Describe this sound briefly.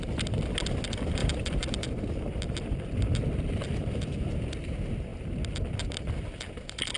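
Mountain bike descending a rough rocky trail: tyres crunching over stones and loose gravel, with frequent rattles and knocks from the bike over a steady low rumble.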